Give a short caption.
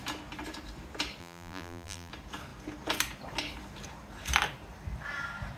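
Irregular light clicks and knocks of hand tools and fittings being worked under a motorcycle's plastic rear fender, with a few short runs of rapid ticking.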